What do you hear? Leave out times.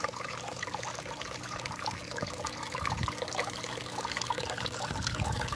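Lava rock water fountain: a steady trickle of water running from a spout and splashing into a stone basin.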